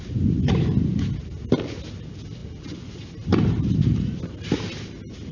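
Tennis ball struck by rackets in a baseline rally: four sharp pops about one to two seconds apart, over a low murmur of stadium noise.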